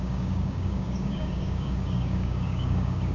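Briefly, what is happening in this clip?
Light propeller plane taking off, heard from a distance as a steady low engine drone.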